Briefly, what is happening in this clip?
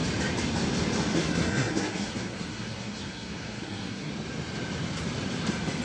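Long freight train of open-top gondola wagons rolling past: a steady wheel-on-rail rumble with clickety-clack over the rail joints, swelling louder now and then.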